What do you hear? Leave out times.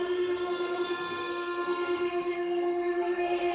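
Stone CNC router spindle whining steadily as the cutter carves a stone relief.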